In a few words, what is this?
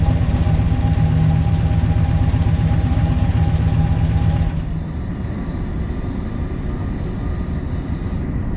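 car engine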